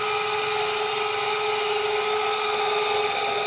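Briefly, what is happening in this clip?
Electric motors and gearboxes of a remote-control Caterpillar excavator model whining in short stop-start bursts as its arm and tracks are worked.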